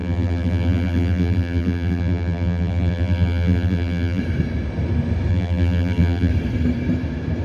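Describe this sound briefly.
ÖBB Nightjet sleeper train passing at slow speed.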